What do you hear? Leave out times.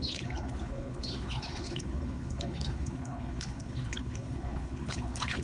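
Hands rinsing and cleaning eels in a plastic basin of water: small splashes and drips scattered throughout.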